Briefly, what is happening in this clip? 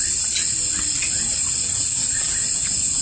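Steady high-pitched chorus of night insects such as crickets.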